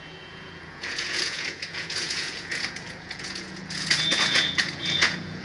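Crackling and crinkling of packaging being handled, with many sharp clicks and small knocks. A thin, steady high tone sounds in the last couple of seconds.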